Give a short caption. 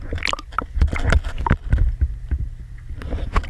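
Pool water sloshing and splashing against a camera held at the surface, with irregular knocks and gurgling as it dips underwater and comes back up.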